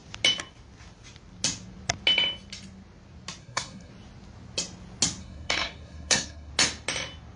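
Blacksmith's hand hammer striking a red-hot iron bar on an anvil, about a dozen and a half blows at an uneven pace, curling the bar's end into a closed loop. A steady low hum runs underneath.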